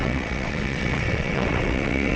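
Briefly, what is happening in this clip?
Honda CRF 300L single-cylinder four-stroke engine running while riding, mixed with wind buffeting on the microphone.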